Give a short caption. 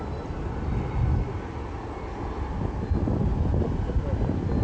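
Wind buffeting the microphone.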